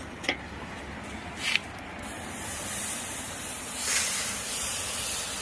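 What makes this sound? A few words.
sizzling food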